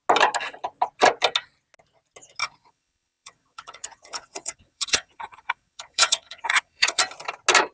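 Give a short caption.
Metallic clicks, clinks and short rattles from the Toyota Camry's passenger upper engine mount (dog bone) and its bolts being fitted by hand. They come in bursts.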